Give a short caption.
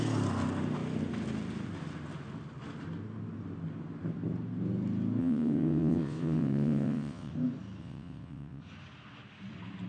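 Subaru Impreza STI rally car's turbocharged flat-four engine revving hard, rising and falling repeatedly through the gears as the car drives a loose gravel stage.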